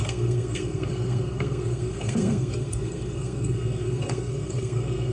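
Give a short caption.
Someone eating chicken with their hands: chewing, with scattered small clicks and knocks of food and fingers on a plate.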